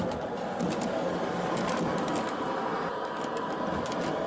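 Model CTA 'L' train running along the layout track: a steady motor hum with irregular clicks from the wheels on the rails, two louder knocks about one and two seconds in.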